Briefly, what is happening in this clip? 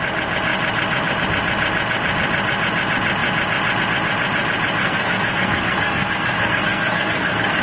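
Ford 6.0L V8 turbo diesel running steadily while driving the PTO hydraulic hoist that raises the dump bed.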